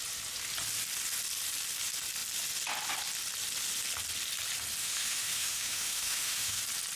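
Diced paneer, bell peppers and onions sizzling steadily in hot olive oil in a non-stick frying pan, with a few short scrapes and knocks as a spatula stirs them.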